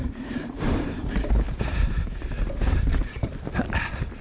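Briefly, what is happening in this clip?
Mountain bike tyres clattering over the planks of a wooden boardwalk and knocking over roots and rocks on dirt singletrack: a dense, uneven run of clacks and thumps over a steady low rumble.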